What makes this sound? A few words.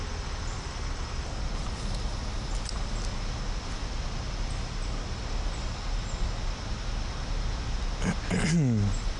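ambience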